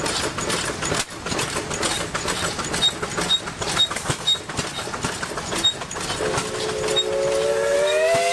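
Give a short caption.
Steam whistle sounding several notes at once as a chord.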